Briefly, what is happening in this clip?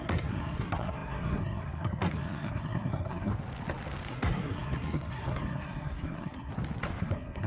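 Fireworks display: a dense, continuous run of shell bursts and bangs over a low rumble.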